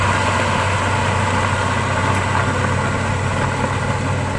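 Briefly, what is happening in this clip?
Caterpillar 120H motor grader's diesel engine running steadily under load while it works the road.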